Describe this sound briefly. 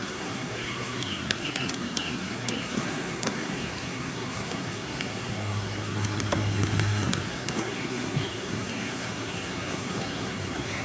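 Sparse faint clicks and taps of plastic action-figure parts and a clear plastic effect piece being handled and pushed together, over a faint steady outdoor background.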